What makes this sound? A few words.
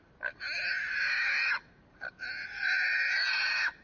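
hog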